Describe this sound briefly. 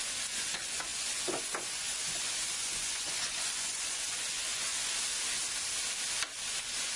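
Sliced green peppers, onions and garlic sizzling in margarine in a stainless steel frying pan, stirred with a metal spoon, with a steady hiss and a few sharp clicks of the spoon against the pan.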